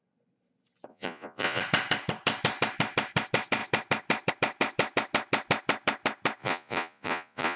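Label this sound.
scrubbing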